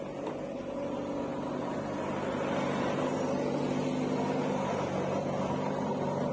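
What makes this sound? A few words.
backhoe loader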